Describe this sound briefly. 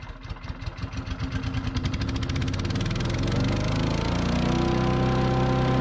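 Small gas engine on a wood chipper being pull-started: several short rattling pulls.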